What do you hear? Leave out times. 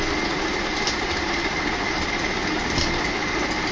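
Steady background hum and hiss with a faint high whine, broken by three soft clicks of a computer mouse.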